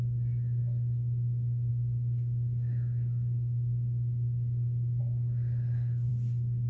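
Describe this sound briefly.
A steady low hum holding one pitch, with only faint brief sounds over it.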